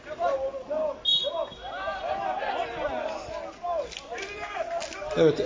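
Several voices shouting and calling out over one another across a football ground after a challenge between players, with a short, high referee's whistle blast about a second in, blown for a foul.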